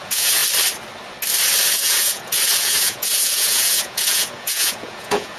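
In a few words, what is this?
welder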